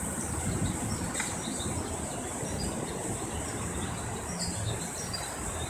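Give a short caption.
Outdoor ambience under an approaching thunderstorm: a steady high insect drone with scattered short chirps, over an uneven low rumble.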